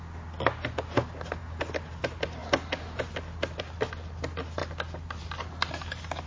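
Phillips screwdriver backing screws out of the plastic fog-light bracket on a Lexus ES350 front bumper, with hands handling the parts: a scatter of small, irregular clicks and taps. A steady low hum runs underneath.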